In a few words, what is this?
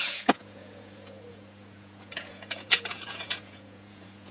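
power tool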